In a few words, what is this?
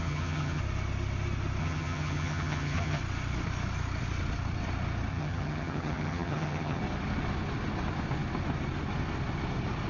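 miniature train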